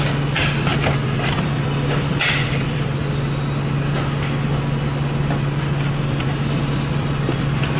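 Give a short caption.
Steady low hum of shop equipment, with a few sharp clicks and taps from metal tongs and a paperboard donut box as mochi donuts are packed.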